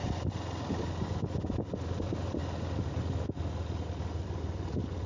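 Ride in a moving vehicle over a rough dirt track: a steady low rumble with wind buffeting the microphone and frequent irregular knocks and jolts from bumps.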